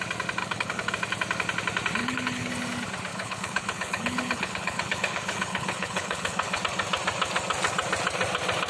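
Single-cylinder diesel engine of a two-wheel hand tractor chugging at a steady, rapid beat under load as its cage wheels work a flooded rice paddy.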